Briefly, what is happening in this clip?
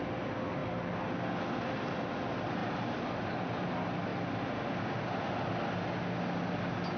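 Cabin noise of an MTR M-Train electric multiple unit as it comes to a stop, a steady running hum.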